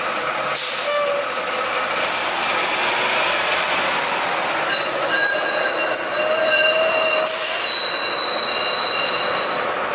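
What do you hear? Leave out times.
Low-floor Flexity Outlook streetcar rounding the tight loop curve.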